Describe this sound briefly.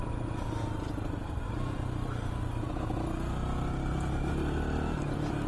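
AJS JSM 125 dirt bike's single-cylinder four-stroke engine running as it is ridden, its note rising and falling with the throttle.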